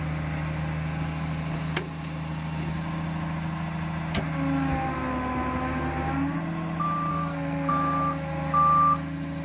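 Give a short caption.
Liebherr 734 crawler bulldozer's diesel engine running steadily, its note changing pitch a couple of times, while the machine is bogged down in mud.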